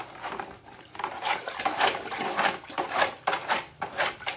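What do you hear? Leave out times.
Siberian husky panting quickly.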